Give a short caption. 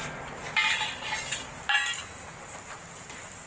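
Metal spatula clinking and scraping against a tawa griddle while a paratha is turned and pressed.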